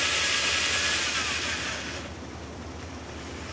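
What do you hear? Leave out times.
Corded electric drill boring through thin plexiglass into a wooden backing board.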